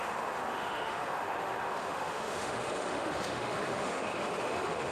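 Steady outdoor background noise with a few faint, short bird chirps. The background grows slightly louder about three seconds in.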